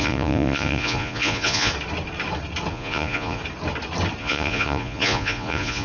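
Pedal-powered metal lathe from the 1870s running, its gearing and treadle mechanism clicking and clattering irregularly while the cutting tool takes chips off a turning metal workpiece. A brief low hum comes about half a second in.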